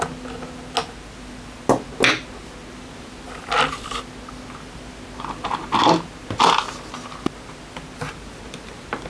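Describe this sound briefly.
Irregular plastic clicks, taps and short scrapes as the dust-caked shroud is worked loose and pulled out of a Dyson DC62 cordless vacuum's cyclone assembly by hand.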